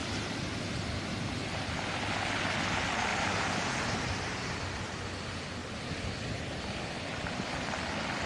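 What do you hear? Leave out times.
Sea waves breaking and washing up a pebble beach.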